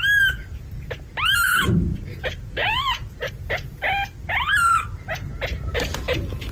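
Newborn kitten mewing repeatedly, a separated neonate calling for its mother: a string of high, squeaky calls, each rising then falling in pitch, about four loud ones with shorter, fainter ones between.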